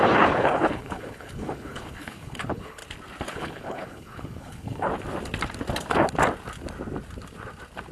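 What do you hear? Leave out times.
Mountain bike ridden fast downhill on a forest dirt singletrack: tyres on dirt and leaves, with the bike rattling over bumps and wind buffeting the helmet-camera mic.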